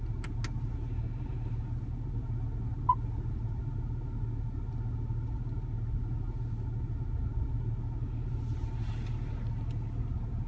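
Steady low hum of a car cabin, with two light clicks near the start as the centre-stack NAV button is pressed. A short beep from the infotainment system comes about three seconds in.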